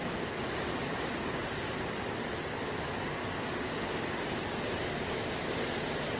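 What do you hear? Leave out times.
WashTec SoftCare2 Pro rollover car wash at work: a steady rush of water spray with the gantry's brushes and machinery running.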